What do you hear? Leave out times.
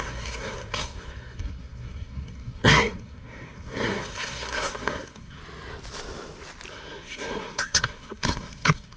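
A thin blue digging bar scraping and knocking against rock and stony soil as it is prodded into a crevice.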